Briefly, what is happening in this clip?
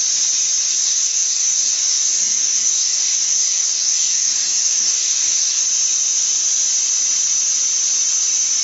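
CNC plasma cutting torch arcing through metal plate.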